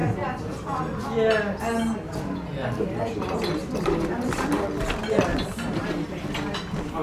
Typically polite english clientelle at lunch overlooking the River Alde and its reed beds. The mics are on the floor. Most of the people are on the left and the kitchen door is on the right.
MixPre 6 II with 2 Sennheiser MKH 8020s